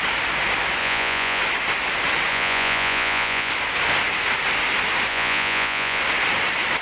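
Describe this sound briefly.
Heavy rain pouring steadily onto a wet road surface, a dense even hiss.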